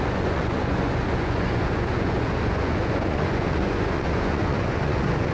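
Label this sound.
ocean waves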